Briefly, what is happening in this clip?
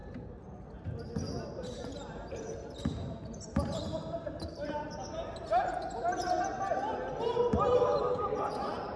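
A basketball bouncing on a gym court floor during play, the bounces echoing in a large hall.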